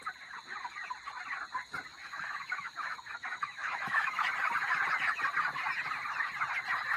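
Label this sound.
chickens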